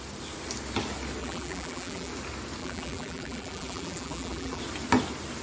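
Gram-flour fritters deep-frying in hot oil in a metal kadai, a steady sizzle. A slotted steel spoon knocks against the pan as the fritters are turned: a light tap about a second in and a sharper knock near the end.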